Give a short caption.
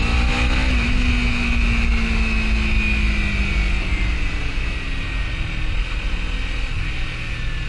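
Kawasaki Ninja 300 parallel-twin engine heard from the rider's seat.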